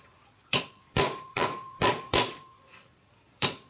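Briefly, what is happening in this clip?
Hammer striking a small steel part held on a bench vise's anvil during a ball-joint rebuild.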